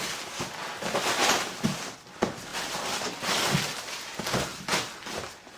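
Plastic bag rustling and a cardboard box being handled, with several knocks, the loudest near the end as the box is set down on a steel table.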